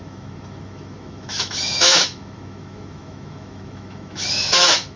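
Cordless drill/driver run in two short bursts, each spinning up in pitch and then holding, while driving screws into a Stihl MS261C chainsaw during reassembly.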